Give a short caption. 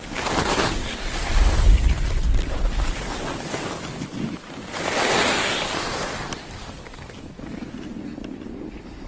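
Skis scraping over chopped-up piste snow in swells that come and go turn by turn, with gusts of wind buffeting the microphone.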